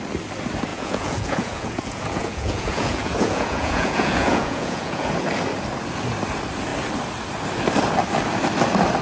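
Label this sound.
wind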